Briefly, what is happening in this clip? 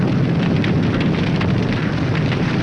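Horse whinnying over a steady low rumbling noise.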